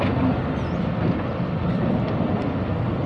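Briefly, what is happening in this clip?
D20E diesel-electric locomotive running on the track, with engine hum and now and then a wheel clack over a rail joint. The sound fades steadily as it draws away.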